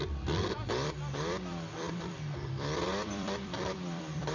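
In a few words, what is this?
car engine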